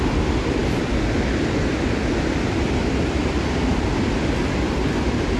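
Steady rushing roar of a tall waterfall (a 144 m drop) heard through the forest, an even noise without pauses.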